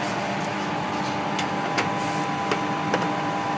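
Steady hum of a laminar flow cabinet's blower. There are a few light clicks, and a sharper click near the end as the pipette tip box is handled.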